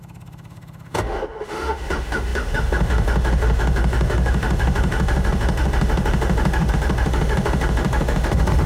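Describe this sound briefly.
Four-stroke, three-cylinder Renault Kwid car engine on a Mistral ultralight running loud.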